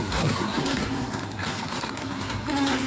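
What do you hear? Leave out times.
Clear plastic packaging rustling and crinkling as a bodysuit is handled and unwrapped.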